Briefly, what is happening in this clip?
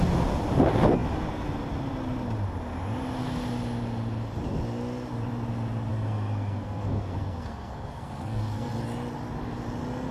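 Onboard sound of a sport quad's engine under way.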